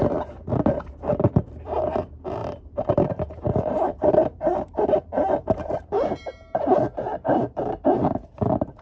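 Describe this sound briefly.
Hands rubbing and squeezing filled latex balloons.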